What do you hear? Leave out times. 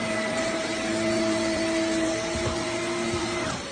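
An electric motor appliance starts suddenly and runs with a steady whirring hum.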